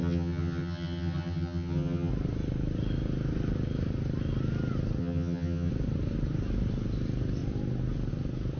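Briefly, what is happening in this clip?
Motorcycle engine running steadily while riding, with wind and road noise.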